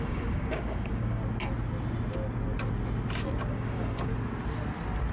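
Plastic headlight housing clicking and knocking as it is worked by hand into its mounting on a pickup's front end: about seven sharp clicks, the loudest about one and a half seconds in. A steady low rumble runs underneath.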